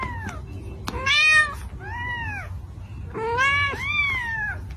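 Cat meowing: about six short, high-pitched meows, each rising then falling in pitch, the loudest about one and a half seconds in.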